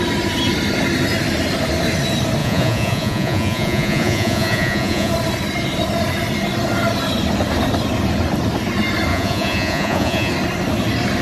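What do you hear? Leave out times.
Freight train passing close by.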